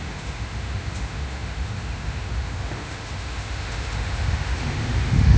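Steady rain falling on roofs, paving and trees, with a low rumble that swells near the end.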